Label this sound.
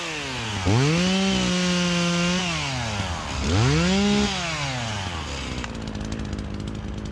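chainsaw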